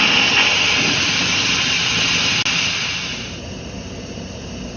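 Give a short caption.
Instant Pot pressure cooker venting steam through its steam release valve in a quick release.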